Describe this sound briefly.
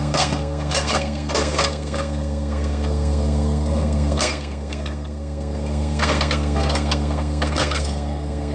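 Yanmar mini excavator's diesel engine running steadily under load, with frequent sharp cracks and knocks as its bucket breaks through felled oil palm trunks and fronds and digs into soil.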